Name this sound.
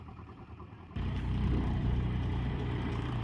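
vehicle engine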